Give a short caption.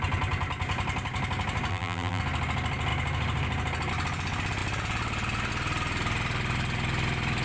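A river boat's engine running steadily with a rapid, even beat.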